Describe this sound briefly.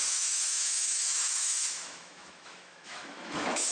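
Airless paint spray gun hissing in several long, steady bursts as the trigger is pulled and released.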